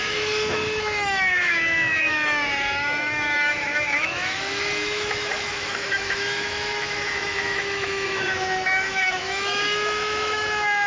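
Corded handheld rotary carving tool cutting detail into a wooden sculpture, a high-pitched motor whine that sags in pitch and recovers a few times as the bit is worked into the wood.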